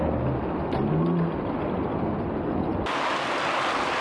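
A pack of mountain bikes rolling past on an asphalt road, a steady hiss of tyres and drivetrains with a low rumble. The sound turns abruptly fuller and brighter about three seconds in.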